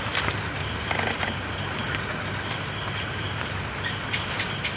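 Crickets chirping in a steady, high-pitched trill, with a few faint clicks.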